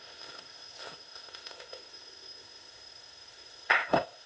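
Two sharp clicks about a quarter second apart near the end, over a faint steady high whine, with a few fainter clicks near the start.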